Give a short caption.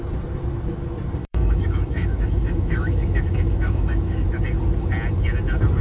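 Steady road and engine rumble inside a car's cabin at highway speed, with faint, indistinct voices talking.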